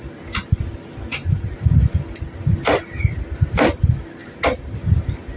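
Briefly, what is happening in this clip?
A Morse signalling key clicking as it is pressed and released to flash a signal lamp: about a dozen sharp clicks at uneven intervals, with dull low thuds in between.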